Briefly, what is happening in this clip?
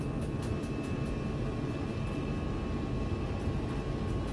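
Airliner's engines and rolling noise heard from inside the passenger cabin as the plane moves along the ground: a steady, even rumble with a faint steady whine above it and occasional light rattles.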